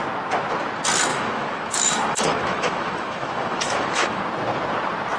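Hand ratchet clicking as it turns out the 10 mm bolts holding down the air filter box, with a few louder, sharper clicks scattered through.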